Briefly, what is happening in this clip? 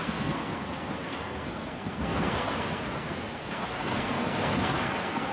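Steady rushing wash of fountain water and road traffic.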